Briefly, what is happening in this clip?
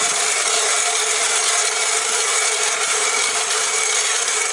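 Hand-cranked ice auger boring through thick river ice.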